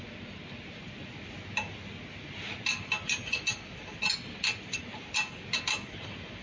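Sharp metallic clinks of a steel open-end spanner knocking against a bolt as it is worked. One clink comes a little under two seconds in, then an irregular run of about three a second from about three seconds in, over a steady background hum.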